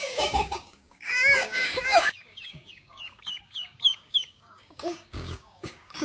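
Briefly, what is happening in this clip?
Laughter.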